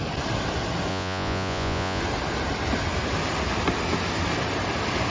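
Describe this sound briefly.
Steady rush of whitewater from a man-made river play wave running at high spring flow.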